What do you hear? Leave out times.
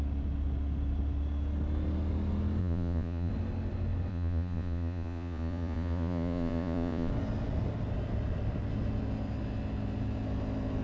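Triumph Tiger 850 Sport's three-cylinder engine pulling hard through the gears, its pitch climbing under throttle and dropping back several times as it shifts and rolls off.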